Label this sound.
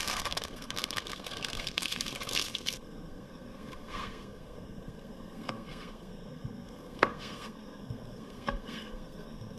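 parchment paper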